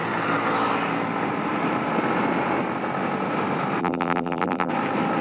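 Yamaha MT-15's 155 cc single-cylinder engine running steadily at road speed, heard from the rider's position with wind rushing over the microphone.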